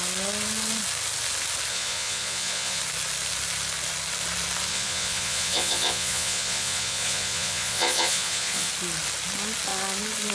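Food sizzling steadily in a hot pan, with quick metallic clinks of a stirring utensil against the pan: three about five and a half seconds in and two more a couple of seconds later.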